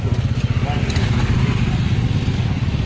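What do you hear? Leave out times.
Motorcycle engine running steadily close by, with passing road traffic.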